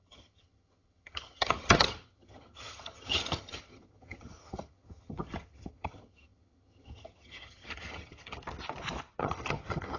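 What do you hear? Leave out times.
Cellophane shrink wrap being torn off a plastic CD jewel case: irregular crackling and crinkling bursts with sharp clicks of the hard plastic case.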